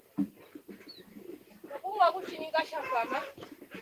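Talking, from about halfway through, after a single knock shortly after the start.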